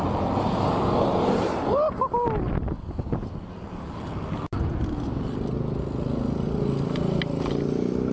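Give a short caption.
Street traffic running close alongside a moving bicycle, with wind rushing over the microphone.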